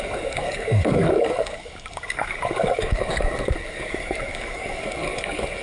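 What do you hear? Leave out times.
Muffled underwater water noise picked up through a GoPro's waterproof housing.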